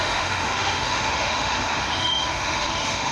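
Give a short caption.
A heavy truck's reversing beeper sounding a steady run of short, evenly repeated high beeps over the low, steady running of its engine as the B-double backs up.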